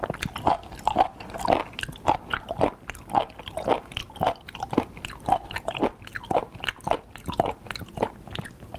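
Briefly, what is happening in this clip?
Close-miked chewing of soft, wet food.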